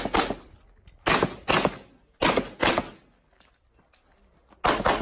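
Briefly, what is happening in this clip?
Pistol shots fired at a practical shooting stage, mostly as quick pairs.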